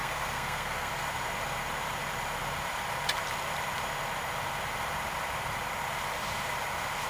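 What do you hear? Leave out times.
Steady drone of heavy engines running at an accident scene, such as an idling fire engine, with a low hum and a steady higher whine that hold level throughout.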